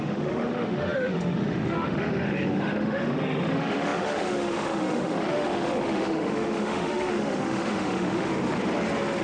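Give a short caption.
A pack of 410 sprint cars' V8 engines racing on a dirt oval, their pitch rising and falling as they accelerate and lift through the laps.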